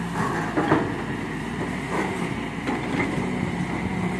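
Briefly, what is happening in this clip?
Heavy earthmoving machinery running steadily: the diesel engines of a dump truck, bulldozer and excavators hum together.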